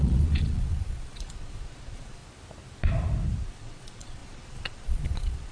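A few faint computer mouse clicks over near silence, the clearest about two and a half seconds in.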